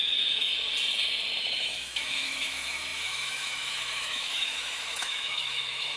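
Battery-powered model diesel locomotive's motor and gearbox whirring steadily as it runs along the garden-railway track, pushing a snow plough through snow.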